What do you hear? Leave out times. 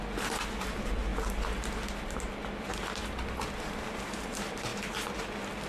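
Fingers picking and tearing at the edge of a cardboard mailer envelope.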